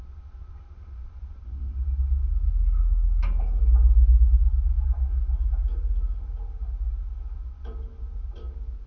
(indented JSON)
{
  "title": "Ąžuolija, Lithuania, metalic stairs in abandoned watertower",
  "date": "2018-09-01 15:20:00",
  "description": "abandoned watertower not so far from railway station. contact microphones on the metalic stairways inside the tower",
  "latitude": "55.45",
  "longitude": "25.57",
  "altitude": "136",
  "timezone": "GMT+1"
}